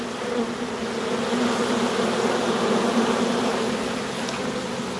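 A swarm of honey bees buzzing: a steady, even hum of many bees at once.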